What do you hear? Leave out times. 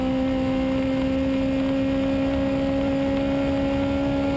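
Race car engine heard from inside the cockpit of an Aussie Racing Car, pushed hard at high revs.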